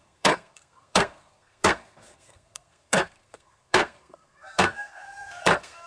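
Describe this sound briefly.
Cleaver chopping raw chicken on a thick wooden chopping block.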